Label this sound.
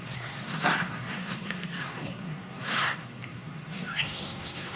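monkey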